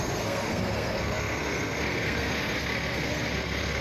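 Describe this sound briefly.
Heavy semi-truck diesel engines idling close by, a steady low rumble.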